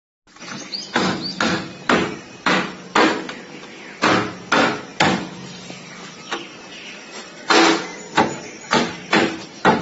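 Open hands slapping a car tyre again and again to free a jammed wheel: sharp slaps about two a second, a run of five, then three, a pause of about two seconds, then six more.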